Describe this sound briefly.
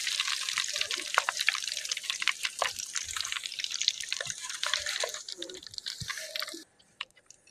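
Battered fish deep-frying in hot oil in a clay pot: a steady sizzle full of small crackles and pops.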